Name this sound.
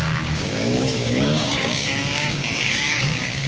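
motorcycle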